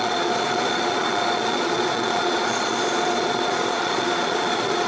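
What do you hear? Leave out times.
Steady whir of a small electric motor, a constant whine over an even rushing noise.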